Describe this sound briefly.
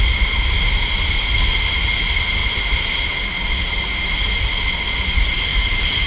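F-16 jet engine idling with a steady high whine over a rumble.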